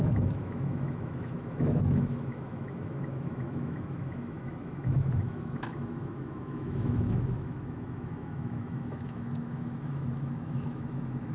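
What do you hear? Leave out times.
Car interior driving noise.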